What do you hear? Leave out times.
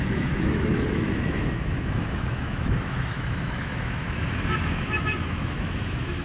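Outdoor ambience of distant road traffic.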